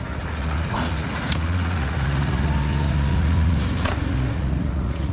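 A motor vehicle's engine rumbling as it passes close by, swelling to its loudest about two and a half to three and a half seconds in and then easing. Three sharp knocks of the butcher's knife on the wooden chopping block come over it.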